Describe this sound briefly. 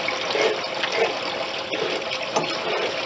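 Stance GR coilover body being turned by hand on its threads to raise the ride height.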